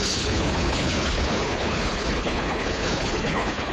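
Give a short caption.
Freight cars rolling past close by.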